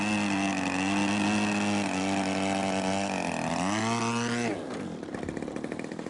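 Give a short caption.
Desert Aircraft DA-50 50cc single-cylinder two-stroke petrol engine of an Extra 300L RC aerobatic plane, running loud and steady at high throttle while the plane hangs on its propeller in a hover. Its pitch wavers slightly with throttle corrections.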